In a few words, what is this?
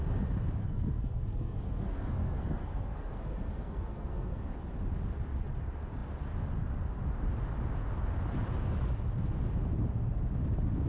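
wind noise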